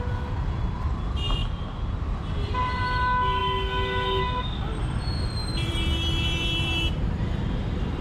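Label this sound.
traffic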